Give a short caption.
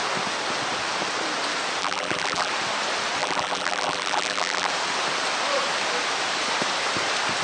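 Heavy rain falling on the water of a pool, a steady hiss.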